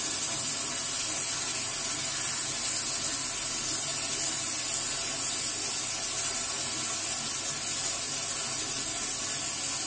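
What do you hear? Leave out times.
Steady hiss of running water.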